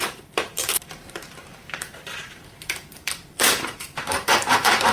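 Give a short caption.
Stiff plastic clamshell blister pack crinkling and crackling as it is cut open.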